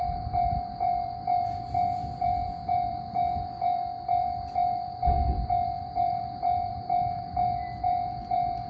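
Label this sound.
crossing bell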